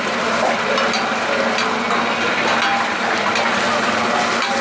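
Chopped chicken sizzling steadily on a hot flat-top griddle, with metal spatulas clicking and scraping against the steel plate now and then as the meat is turned.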